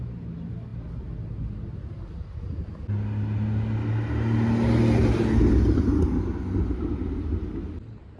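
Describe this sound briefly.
Lamborghini Urus twin-turbo V8 running at low speed.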